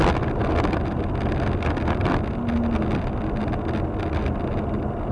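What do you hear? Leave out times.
Steady rumble of a moving car's road, wind and engine noise picked up by a dashcam microphone, buffeted by wind.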